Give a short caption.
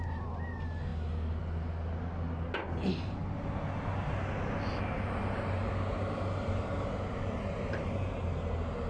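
Hyundai crawler excavator's diesel engine running steadily as it swings and dumps its bucket, with a wavering whine above the low hum.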